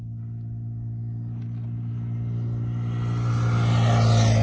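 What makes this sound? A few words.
vehicle engine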